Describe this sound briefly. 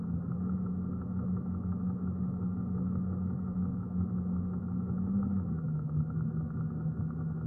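Electric motor of a battery-powered outrigger banca running.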